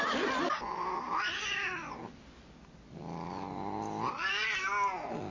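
A Siamese cat yowling twice. Each is a long, drawn-out call that rises and falls in pitch, and the second is longer and louder. Before that, a loud noisy stretch cuts off about half a second in.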